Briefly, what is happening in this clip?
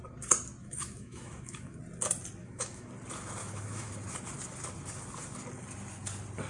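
Chewing and wet mouth smacks from eating battered fried corn on the cob, with scattered sharp smacks and a low steady hum underneath.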